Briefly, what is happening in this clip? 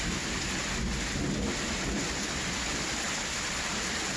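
Heavy rain hissing steadily through a thunderstorm.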